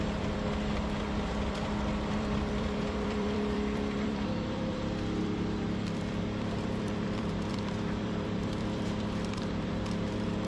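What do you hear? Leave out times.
Ore-processing mill machinery running.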